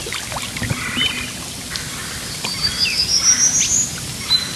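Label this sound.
kayak paddle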